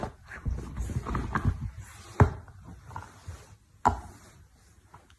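A Jack Russell terrier play-wrestling on a blanket: soft growls and fabric rustling, with two sharp knocks about two and three and a half seconds in.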